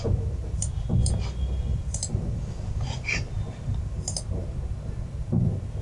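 Scattered single clicks, about seven in six seconds, over a steady low hum.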